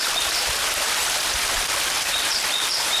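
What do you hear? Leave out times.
Mountain stream rushing over rocks, a steady, even flow of water.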